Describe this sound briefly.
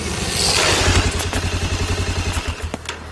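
A motor vehicle engine running with a rapid, even throb.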